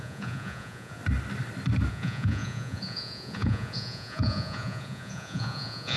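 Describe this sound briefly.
A basketball bouncing on a court floor in irregular thuds, now and then in quick runs of dribbles. Short high squeaks, typical of sneakers on the court, come in between.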